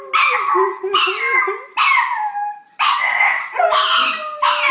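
Pug howling in a run of about six short yelping calls, each sliding down in pitch, with a person holding a low howl along underneath.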